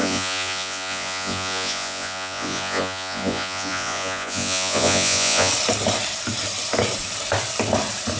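Beef mince sizzling in oil in an aluminium pressure-cooker pot, being fried dry after its cooking water has boiled off, while a wooden spatula stirs it with repeated scrapes and knocks against the pot. The scrapes come thicker from about halfway.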